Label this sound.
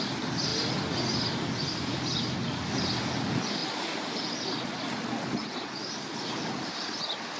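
ship engine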